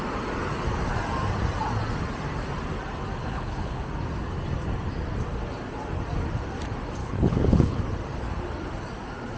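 City street traffic: a steady low rumble of cars on the avenue, with one vehicle passing louder about three-quarters of the way through.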